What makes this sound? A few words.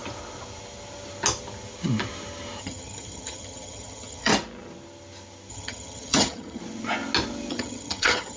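hammer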